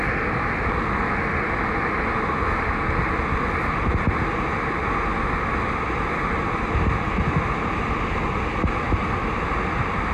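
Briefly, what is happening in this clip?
Steady rush of flowing river water.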